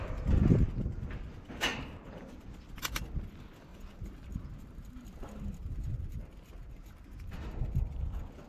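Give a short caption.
Bicycle rolling over a steel-grating footbridge deck, its tyres rattling and clicking on the metal mesh over a low, uneven rumble.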